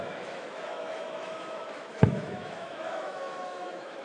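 A steel-tip dart strikes the bristle dartboard with a single sharp thud about two seconds in, the second of a three-dart visit. An arena crowd hums steadily underneath.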